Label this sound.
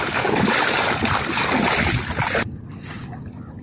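water splashing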